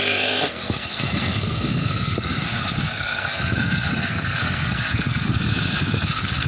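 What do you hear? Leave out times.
Small petrol engine of a handheld brush-cutter-style paddy reaper running steadily just after being pull-started, its pitch shifting a little at times.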